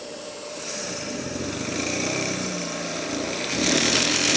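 Mini drill press's small DC motor running off a bench power supply at about 9 volts, its pitch wavering as it bogs down under load while the bit is fed into a metal bar. About four seconds in, a louder, harsher scraping rises as the bit grinds against the metal.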